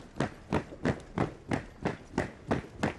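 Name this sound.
footsteps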